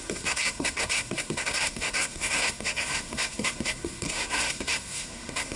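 Felt-tip marker writing on paper: faint, quick scratchy strokes as letters are formed.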